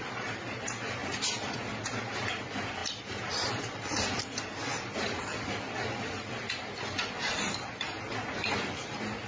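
A person eating close to the microphone, chewing and slurping food with many sharp, irregular clicks and smacks over a steady hiss.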